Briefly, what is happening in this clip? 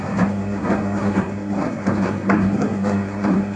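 Daewoo DWD-FT1013 front-loading washing machine turning its drum in a wash cycle.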